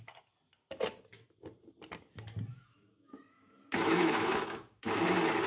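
A few clicks and knocks, then an electric mixer grinder switched on in two short pulses about a second long, grinding tomatoes, coriander, garlic and chillies into a coarse chutney.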